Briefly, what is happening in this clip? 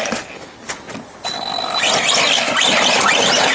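An Arrma Senton 3S BLX RC short course truck driving hard over wet grass. Its brushless motor and drivetrain whine in surges as the throttle comes on and off, along with tyre noise through the grass.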